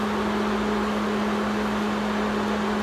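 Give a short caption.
Steady electric hum with a fan's even whoosh: a kitchen appliance's motor or cooling fan running at one speed.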